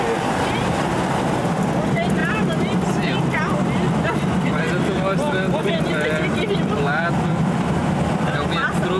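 Car engine running and tyre and road noise heard from inside the cabin of a moving car, a steady low drone throughout, with people talking indistinctly over it.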